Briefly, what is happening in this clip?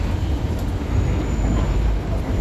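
Steady engine and road rumble heard from on board a moving road vehicle.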